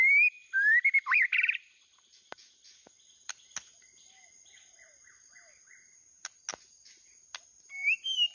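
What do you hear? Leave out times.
White-rumped shama singing loud, varied phrases.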